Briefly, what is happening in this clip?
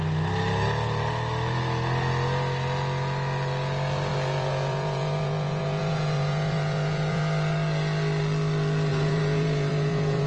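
A modified pulling tractor's engine runs at full throttle, dragging a weight-transfer sled.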